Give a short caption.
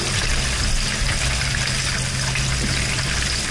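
Hot oil sizzling and crackling steadily around flour-coated round scad (galunggong) pan-frying in a shallow layer of oil.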